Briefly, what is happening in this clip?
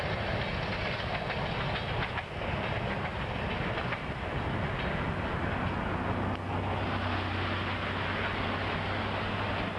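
Freight cars rolling past at close range: a steady rush and rumble of steel wheels on the rails, with occasional clacks over rail joints.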